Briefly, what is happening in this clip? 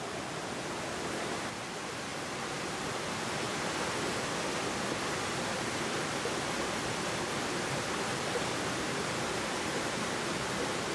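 Forest stream rushing over rocks.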